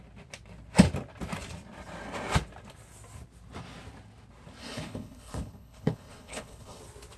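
Cardboard box opened by hand: the lid and flaps lifted and folded back, with scraping, rustling and several light knocks, the sharpest about half a second in.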